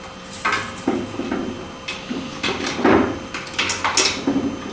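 A kitten scrambling up onto a wooden chair: irregular scrapes and knocks of its claws and paws on the wood, the loudest knock a little over two and a half seconds in.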